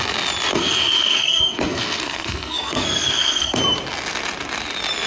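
Fireworks display: five sharp bangs of aerial shells bursting, roughly a second apart. A thin whistle that falls slightly in pitch trails after some of the bangs.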